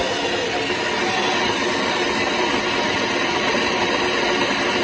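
Toy washing machine switching on with a click, then running steadily with a loud, even noise.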